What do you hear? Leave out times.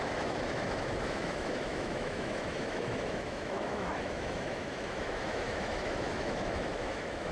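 Sea waves surging and washing over the rocks of a shoreline just below.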